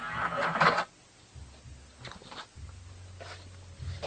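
Numark CDX DJ CD player loading a disc: a short scraping, rustling sound in the first second, then a faint low whir with a few soft clicks as the drive takes the disc in and reads it.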